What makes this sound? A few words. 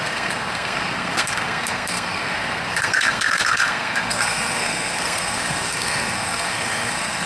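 spray paint can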